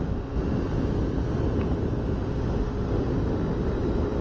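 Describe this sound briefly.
Honda Ruckus scooter's 49cc single-cylinder four-stroke engine running steadily while riding at speed, under a heavy wind rumble on the microphone.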